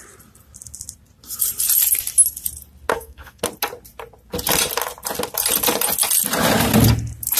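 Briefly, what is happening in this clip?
A ring of keys jangling and a key clicking in the lock of a metal post office box.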